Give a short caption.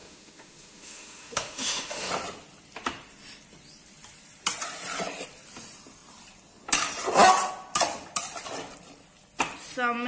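Spatula stirring and scraping chicken pieces through sizzling masala in a cooking pan, in irregular strokes.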